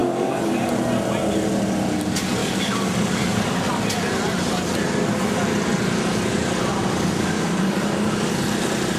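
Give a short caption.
Drift cars' engines revving hard, their pitch sweeping up and down as they slide past, with tyres squealing and skidding.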